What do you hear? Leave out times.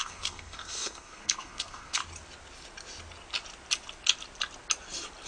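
Close-miked chewing of chewy rice cakes in spicy sauce.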